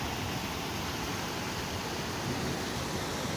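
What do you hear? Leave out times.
Muddy floodwater pouring over a low concrete weir and churning in white water below it: a steady, even rush of water.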